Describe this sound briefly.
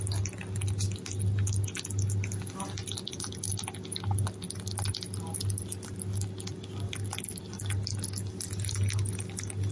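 Mini Lop rabbits, a baby bunny among them, nibbling and chewing soft banana held in the fingers: a quick, irregular run of tiny wet clicks from their mouths.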